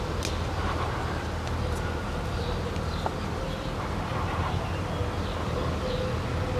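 Garden ambience of faint bird chirps and a steady insect buzz, with one sharp snap about half a second in as green onion stalks are picked by hand, and a softer click a few seconds later.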